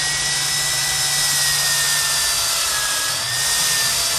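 Water-fed electric core drill running steadily while cutting into concrete, its motor whine holding a near-constant pitch that wavers slightly.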